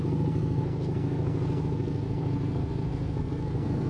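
A motor vehicle's engine running steadily close by at an unchanging low speed, with a fast, even pulse.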